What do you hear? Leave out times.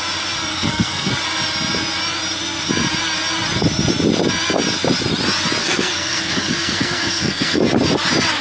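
Parrot Anafi quadcopter's propellers whining as it hovers in to land, several high tones wavering as the motors adjust. Irregular low rumbles come in and out.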